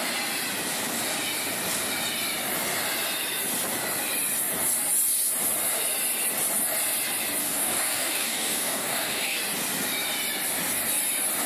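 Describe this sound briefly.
Florida East Coast Railway intermodal freight cars rolling past close by: a loud, steady rumble and clatter of wheels on the rails.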